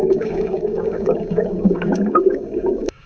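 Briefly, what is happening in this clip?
Sea water heard through a camera held underwater: a muffled steady rumble with a scatter of small clicks and crackles.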